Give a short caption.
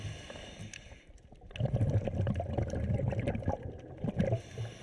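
Scuba diver breathing through a regulator underwater.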